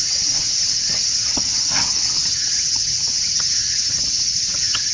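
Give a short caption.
A loud, steady, high-pitched insect chorus with no letup, over scattered light clicks and rustles of camping gear being handled.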